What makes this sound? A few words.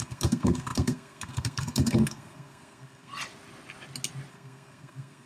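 keyboard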